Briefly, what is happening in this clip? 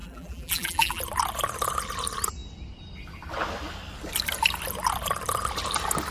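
Water poured from small plastic containers into a shallow miniature pond, splashing and trickling in two pours.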